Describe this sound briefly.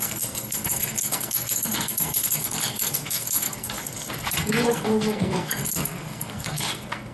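Cavalier King Charles Spaniel puppy moving about on its leash on a hardwood floor, giving rapid runs of light metallic jingles and clicks.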